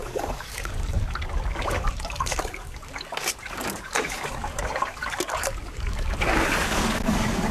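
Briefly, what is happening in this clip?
Water splashing and trickling around a small pack canoe moving along a river, with a steady low wind rumble on the microphone.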